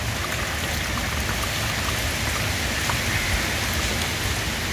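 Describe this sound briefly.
Steady rain falling on foliage, roofs and floodwater.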